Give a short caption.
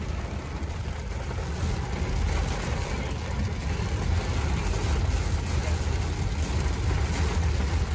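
Steady low rumble of a car driving on a wet road, heard from inside the cabin, with rain hissing on the car and windshield.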